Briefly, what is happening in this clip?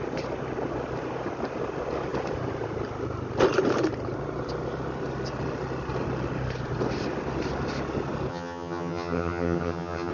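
Engine of a slow-moving road vehicle running steadily as it travels along.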